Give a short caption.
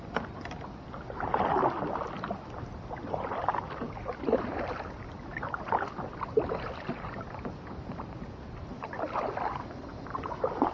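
Kayak paddle strokes.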